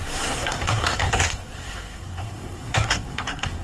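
Computer keyboard keys clicking faintly in short bursts of typing.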